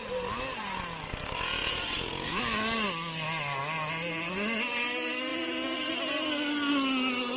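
Radio-controlled powerboat's motor running at speed on open water, its pitch rising and falling smoothly as the throttle and the boat's hull load change. There is low wind rumble on the microphone during the first few seconds.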